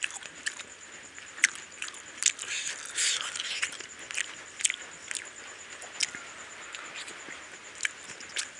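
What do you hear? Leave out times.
Close-up chewing of a mouthful of rice and curry, with irregular wet mouth clicks and smacks, and sticky squelches of fingers mixing rice into curry gravy.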